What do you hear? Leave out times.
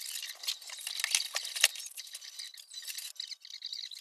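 Light rustling and clicking as laser-cut wooden model-aircraft kit parts and paper instruction sheets are handled.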